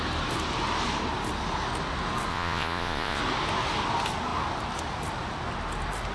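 Steady rumble of motor-vehicle noise, swelling and easing off again over a few seconds, with small scattered clicks.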